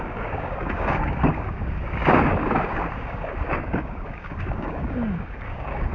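Steady wind and water noise aboard a small boat at sea, with a few light knocks and a brief louder surge a little under two and a half seconds in.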